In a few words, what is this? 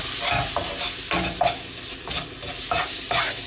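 frying pan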